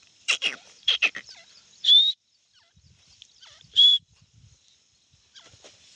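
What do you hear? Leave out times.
Grey francolin (desi titar) calling.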